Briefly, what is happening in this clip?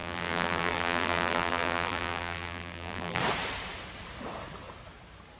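Ocean surf washing up on a sandy beach: the hiss of the waves swells and ebbs several times.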